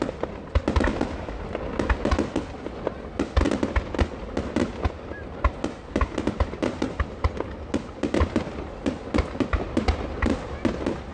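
Starmine fireworks barrage: aerial shells bursting in quick, irregular succession, several loud bangs a second.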